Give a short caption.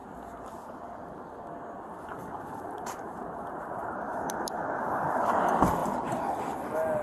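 Body-worn camera audio.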